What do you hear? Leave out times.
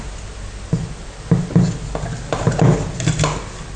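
Light knocks and clicks of hard plastic parts being handled: the plastic housing and small motor of a Deerma VC25 stick vacuum taken apart by hand, with about ten short taps spread irregularly through.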